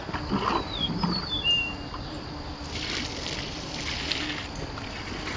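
Water from a garden hose splashing onto a compost pile, with a spell of louder hissing spray in the middle. A few short, high chirps sound about half a second in.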